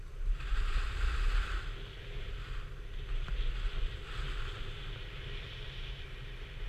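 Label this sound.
skis on snow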